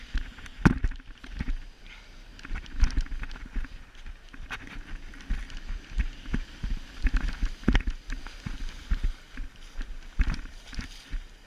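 Wind buffeting an action camera's microphone over the wash of surf, with irregular thumps and splashes from wading through the shallows of a beach.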